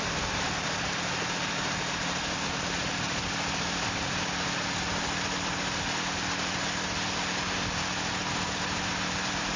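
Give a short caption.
Sikorsky H-34 helicopter running, with its nine-cylinder Wright R-1820 radial piston engine and turning main rotor making a loud, steady drone.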